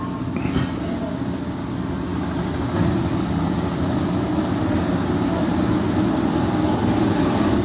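Steady low rumble of background noise, growing a little louder about two and a half seconds in, with a faint click about half a second in.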